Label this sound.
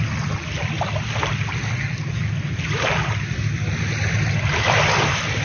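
waves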